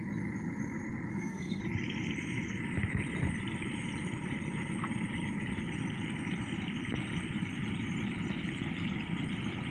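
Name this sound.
frying meat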